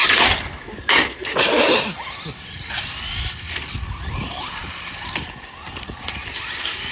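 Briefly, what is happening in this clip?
Brushless electric RC monster trucks (Traxxas Stampede 4x4) driving on concrete: the motor whine rises and falls as they throttle up and off, over tyre noise on the pavement. A few sharp knocks come from the trucks hitting and landing on the ramps.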